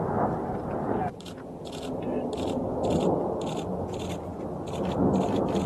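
Distant jet engine rumble of an A-10 Warthog's twin turbofans in flight, with a faint rapid crackle over it; the sound drops away abruptly about a second in and then builds back up.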